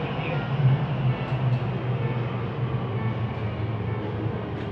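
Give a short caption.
Siemens Inspiro metro train running through a tunnel, heard inside the driver's cab: a steady rumble of wheels on rail under a low, even hum.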